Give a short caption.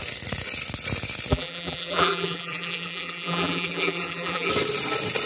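Flaxseeds dry-roasting in a covered kadhai, crackling and rattling against the pan and its steel lid, with a few sharper clicks. The crackling is the sign that the seeds are roasting through.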